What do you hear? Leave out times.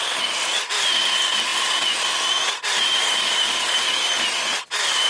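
Greenworks 24-volt 10-inch cordless electric chainsaw running under load, its chain cutting through a dry log.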